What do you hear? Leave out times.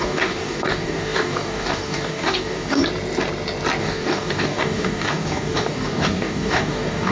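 People eating.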